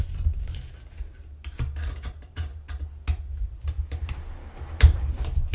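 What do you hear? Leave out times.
A small screwdriver turning screws out of the plastic fan housing on a Dirt Devil cordless hand vacuum's motor: quick, irregular clicking and plastic handling noise, with a few louder clacks scattered through.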